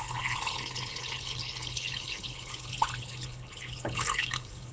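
Water poured from a plastic jug into a large pot, splashing and trickling over lidded glass jars on a kitchen towel. The pour thins out near the end, with a couple of small clicks.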